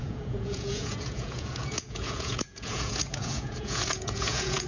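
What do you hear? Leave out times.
Kitchen scissors snipping through crumpled aluminium foil, with the foil crackling and rustling as it is pulled apart, in a run of sharp irregular clicks.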